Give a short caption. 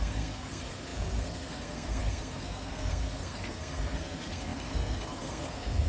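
Swiss-type CNC lathe running under flood coolant: a steady rush of coolant spraying onto the tooling and workpiece over the machine's running hum.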